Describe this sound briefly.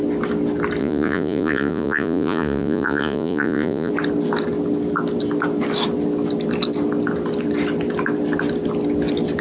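Shiba Inu chewing food slowly.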